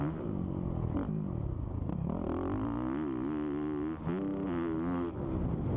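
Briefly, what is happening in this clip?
Motocross dirt bike engine ridden hard around a dirt track, its pitch climbing and dropping over and over as the throttle is opened and shut, heard from a helmet-mounted camera.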